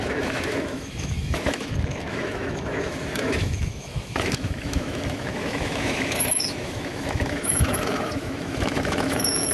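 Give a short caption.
Mountain bike ridden fast down a rocky enduro trail: tyres on dirt and rock with frequent knocks and rattles from the bike. A steady buzz runs underneath and breaks off in short gaps, and there are a few brief high squeaks.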